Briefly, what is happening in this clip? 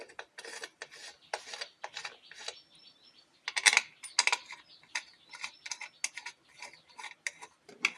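Scattered small clicks and taps of a screwdriver and screws against a ceiling fan's motor housing as the cover-plate screws are fitted and tightened.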